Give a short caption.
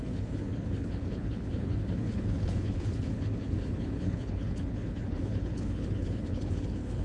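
Steady low engine and road rumble of a motorhome under way, heard from inside the cab.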